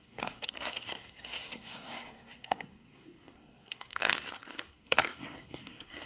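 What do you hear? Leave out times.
Cornstarch baby powder crunching and squeaking as a plastic spoon presses and scrapes through packed chunks.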